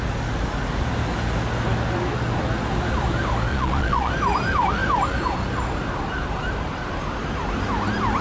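A siren yelping in fast rising-and-falling sweeps, about three a second, in two runs: one starting about three seconds in, the other near the end. Under it runs a steady low rumble.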